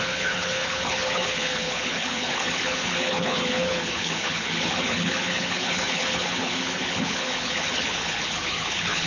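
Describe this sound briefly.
Kobelco hydraulic excavator running while it digs soil: a steady engine drone with a wavering mid-pitched tone over it. A few knocks break through.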